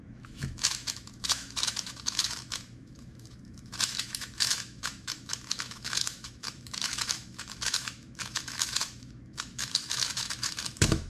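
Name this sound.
Rubik's cube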